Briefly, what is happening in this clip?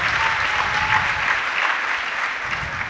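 Crowd applauding, a steady patter of many hands clapping that slowly dies down.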